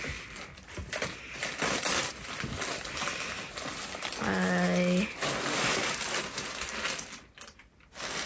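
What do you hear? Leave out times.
Plastic shipping bag and plastic-wrapped clothes crinkling and rustling as they are rummaged through and pulled out by hand.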